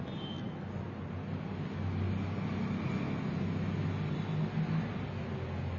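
Steady road traffic rumble of passing vehicles, swelling a little in the middle.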